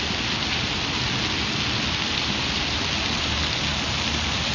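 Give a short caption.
Ground-level fountain jets splashing onto stone paving.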